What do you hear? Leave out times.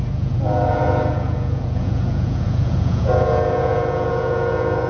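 Diesel locomotive horn on a Norfolk Southern coal train, sounding for a grade crossing.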